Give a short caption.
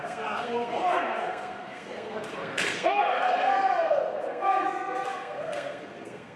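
Voices calling out and echoing in a large hall during a steel longsword bout.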